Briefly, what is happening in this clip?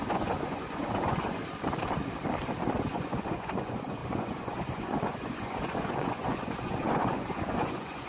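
Wind rushing over the microphone on a moving motorcycle, swelling and easing in gusts, with the motorcycle's engine running underneath.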